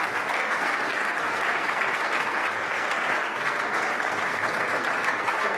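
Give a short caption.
Audience applauding.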